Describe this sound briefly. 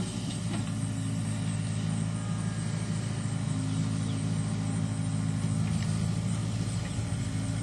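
Steady low engine drone.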